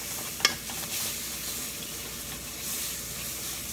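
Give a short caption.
Chicken and spices sizzling in a kadai while a wooden spatula stirs and scrapes through them.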